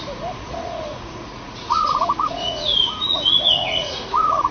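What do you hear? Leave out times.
A dove cooing, a series of soft low notes repeated over and over.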